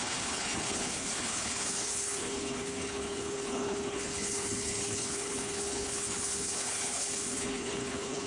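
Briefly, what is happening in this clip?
Hartford CNC machining center milling under flood coolant: a steady whine from the spindle and cut over the hiss of spraying coolant.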